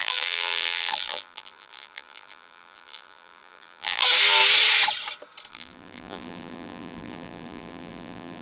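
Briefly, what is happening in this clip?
Circular saw on a slide guide cross-cutting small pine blocks.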